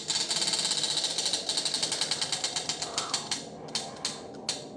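Prize wheel spinning, its pointer ticking against the pegs: fast clicking at first that slows and spreads out, ending in a few single ticks as the wheel comes to rest about four and a half seconds in.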